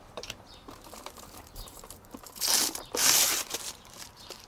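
Clear plastic packaging film crinkling as it is handled and pulled off a new drip coffee maker. There are two louder rustles about halfway through and a few light clicks.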